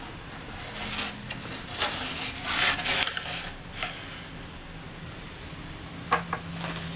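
A hand presses and slides a split-bamboo rod strip into the groove of a steel planing form, making a string of short dry scraping rustles, busiest about two and a half seconds in. Two sharp clicks come near the end.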